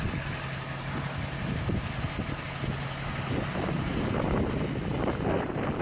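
Fire engine pulling out of the station bay, its engine running with a steady low hum that turns to a rougher rumble over the last two seconds as the truck comes out. Wind buffets the microphone throughout.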